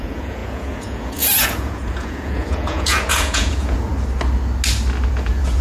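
Nylon cable tie being zipped tight around a bundle of electrical cables, a short rasping pull about one and a half seconds in and a quicker run of pulls around three seconds, then a sharp click near five seconds, over a steady low hum.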